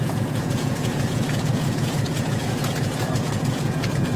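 Boat engine idling steadily, a low, even hum.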